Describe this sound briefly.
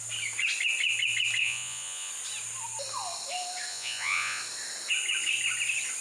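Tropical birds calling.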